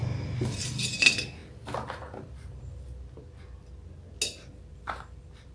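Small beads clicking and clinking as they are handled and slid onto a thin wire, with a short scratchy rattle about half a second in and a few separate sharp ticks after it.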